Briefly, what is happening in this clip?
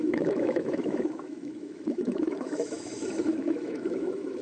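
Underwater, a hand scraper chips and scrapes marine growth off a propeller blade.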